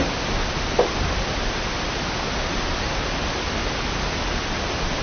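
Steady background hiss of the recording, with two faint short sounds near the start, about a second apart.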